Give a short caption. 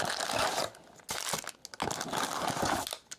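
Trading-card box packaging and foil card packs crinkling and tearing in dense bursts as the box is opened and the packs handled.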